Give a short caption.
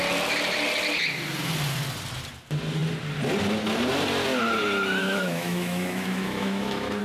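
Several car engines revving and accelerating hard in turn, in short clips cut together: engine notes climb and fall through the gears, and each clip cuts off abruptly.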